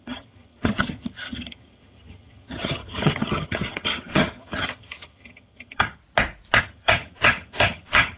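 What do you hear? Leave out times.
Scraping and clicking of a screwdriver worked into an old rubber shaft oil seal in a metal casting.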